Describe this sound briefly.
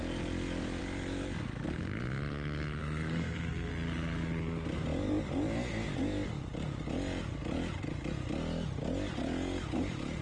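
Dirt bike engine running under changing throttle during off-road riding.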